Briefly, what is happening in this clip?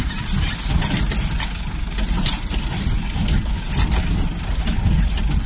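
Nissan tipper truck's engine running with a steady low rumble, while its body rattles and knocks over and over as it lurches along a rough, rutted dirt track.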